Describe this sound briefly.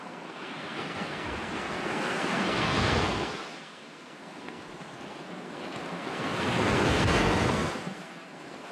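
Sea waves washing onto a pebble beach.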